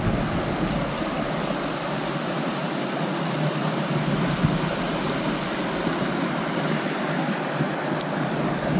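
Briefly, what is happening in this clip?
Steady rush of a shallow creek running over a riffle, with a few brief sharp ticks.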